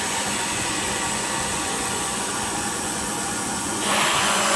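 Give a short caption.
Thermwood five-axis CNC router running with a steady machine hum.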